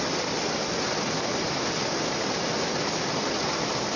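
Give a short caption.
Shuttleless weaving looms running at full speed, weaving terry towelling: a loud, dense, unbroken mechanical clatter.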